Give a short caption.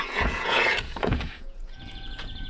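A kitchen knife cuts through raw beef fat and taps repeatedly against a wooden cutting board. Farmyard fowl call in the background, including a rooster crowing.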